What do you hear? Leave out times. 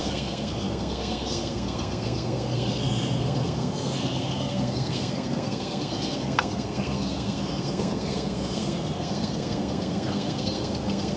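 Small birds chirping over and over, over a steady low hum.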